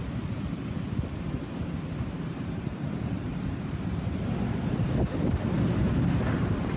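Typhoon-force wind with heavy rain, gusting and buffeting the microphone. It grows louder about halfway through, with a few heavy low gusts.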